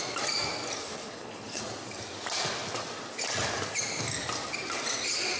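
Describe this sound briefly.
Badminton doubles rally.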